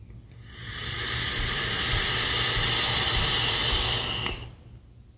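A long draw on an Anarchist V3 Comp mechanical vape mod with its fire button held down. The low-resistance coil (about 0.21–0.23 ohm) fires and air is pulled through the atomizer, making a steady hiss for about four seconds. The hiss starts about half a second in and cuts off abruptly when the button is released.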